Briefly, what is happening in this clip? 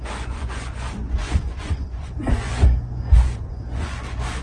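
Hand scrubbing a grimy surface with a cleaning cloth: irregular rubbing strokes.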